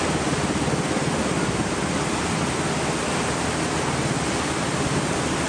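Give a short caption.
Steady, even rushing noise with a faint hum underneath and no distinct events.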